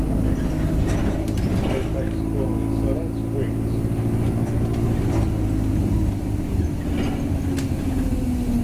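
A London bus's engine running steadily, heard from inside the passenger cabin; near the end its note falls as the engine slows.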